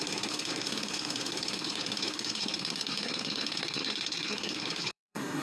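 A machine running with a steady hum and a fast, even buzzing rhythm. It cuts out abruptly a little past four and a half seconds in, and a lower, steadier hum carries on after.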